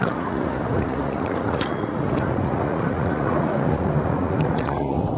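Steady rush of river water in a canyon, with a few light clicks.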